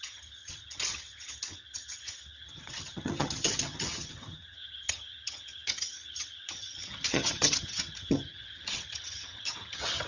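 Cat wand toy's flap scraping and flicking on the floor: a rapid, irregular run of scratchy clicks and rustles, with louder scraping bursts about three and seven seconds in.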